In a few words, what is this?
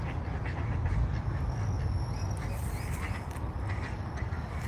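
crow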